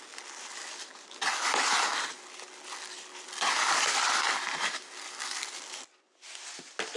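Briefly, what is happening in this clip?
Dough log for sablé cookies being rolled in sugar in a plastic tub: gritty crunching and scraping of sugar granules in irregular bursts, after a few light dabs of a pastry brush applying egg yolk.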